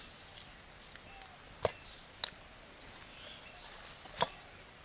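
Roasted brinjals being peeled by hand over a stainless steel bowl: quiet handling with three sharp clicks, the loudest about two and a half seconds in.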